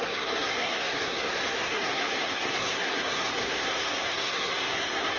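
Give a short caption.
Baldwin 2-8-0 Consolidation steam locomotive No. 734 working hard as it approaches.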